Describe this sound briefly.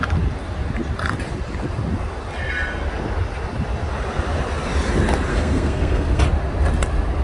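Steady low rumble of wind on the microphone with scattered clicks of camera handling.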